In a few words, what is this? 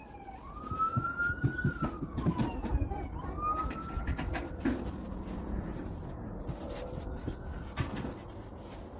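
siren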